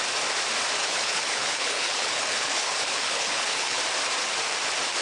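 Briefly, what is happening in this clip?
A single stream of water falling from a stone spout and splashing steadily into a shallow stone pool, a constant hiss of splashing water.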